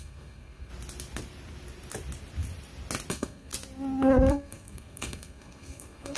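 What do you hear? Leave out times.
Campfire crackling, with scattered sharp snaps and pops at irregular intervals.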